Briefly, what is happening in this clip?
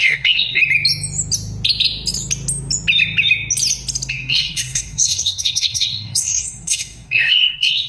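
Chestnut-capped thrush (anis kembang, Geokichla interpres) singing loudly.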